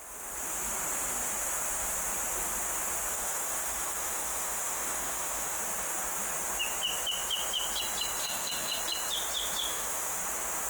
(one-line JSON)
{"title": "Кызылский, Республика Тыва, Россия - Eerbek valley.", "date": "2012-08-01 11:20:00", "description": "River, cicadas, birds.\nTech.: Senn. MKH-416, Marantz PMD-661.", "latitude": "51.77", "longitude": "94.15", "altitude": "810", "timezone": "Asia/Krasnoyarsk"}